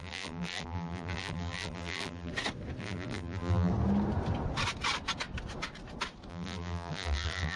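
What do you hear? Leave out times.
Metal blade of a long-handled shovel scraping and chopping packed dirt and dry grass in quick, irregular strokes.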